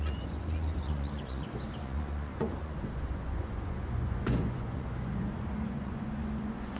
Ruppichteroth, parking site, super market
recorded june 25th, 2008, around 10 p. m.
project: "hasenbrot - a private sound diary"